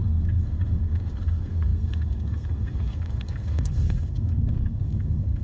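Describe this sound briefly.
Low, steady road rumble inside a moving car, with a few faint ticks.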